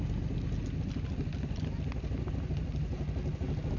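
Formula Offroad race car's engine running loud and steady on a steep sand-pit wall.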